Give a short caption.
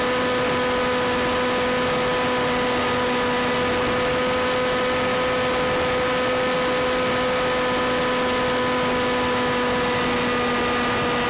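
Propeller aircraft's engine and propeller running steadily in flight, recorded onboard close to the microphone: a loud, constant drone holding one pitch.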